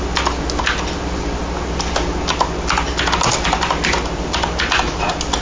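Typing on a computer keyboard: irregular runs of keystroke clicks. A steady low hum runs underneath.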